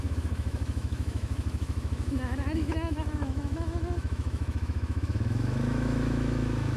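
Quad bike engine running at low speed with a rapid, even pulsing as it rolls over a rough dirt road. About five and a half seconds in, the engine note picks up and smooths out as it accelerates.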